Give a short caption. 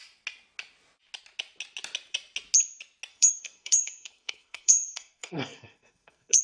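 A bird chirping busily: a long run of short, sharp chirps and clicks, broken by a few longer sweeping calls.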